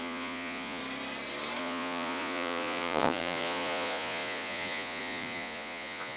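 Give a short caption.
Car engine pulling along a dirt track, its note climbing as it accelerates, over a steady rush of tyre and road noise.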